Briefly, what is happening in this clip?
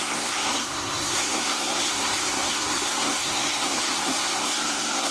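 Profidrum drum filter's spray bar jetting water onto the drum screen in a manual cleaning cycle, a loud steady hiss of spray. It shows the spray bar still works.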